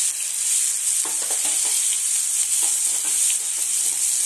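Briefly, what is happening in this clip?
Chopped onions and curry leaves sizzling steadily in hot oil around frying boiled eggs, as a metal spoon scrapes and stirs in the metal pot.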